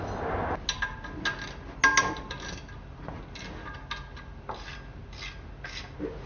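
Metal tools and parts clinking and tapping against each other as a wrench works the bolts of a BMW M20 engine's crankshaft pulley. The clinks come irregularly, some with a short metallic ring, and the loudest comes about one and a half seconds in after a brief scraping rub.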